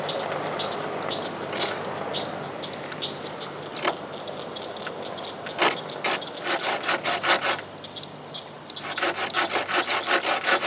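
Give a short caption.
Hand saw cutting through a hickory hatchet handle. It starts with slow, light strokes.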